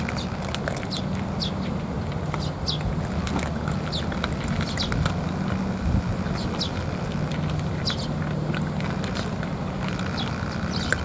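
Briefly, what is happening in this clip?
Cats chewing food from plastic trays: soft, irregular clicks and smacks, over a low hum that comes and goes.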